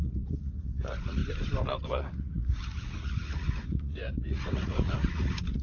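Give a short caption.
Wind rumbling on the microphone aboard a small open boat.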